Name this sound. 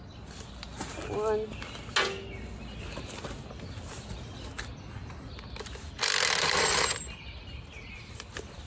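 impact wrench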